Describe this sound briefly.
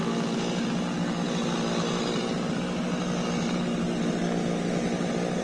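Kubota KX057-5 compact excavator's diesel engine running steadily.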